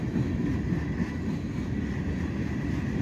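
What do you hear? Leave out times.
Freight cars of a Union Pacific train rolling past close by: a steady rumble and clatter of steel wheels on the rails, with a thin, steady high squeal from the wheels.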